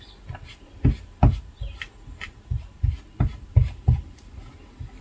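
A sharp plastic click as an ink pad's lid comes off, then a run of soft, dull taps, about three a second, as the Distress Oxide ink pad is dabbed onto a clear acrylic stamp block.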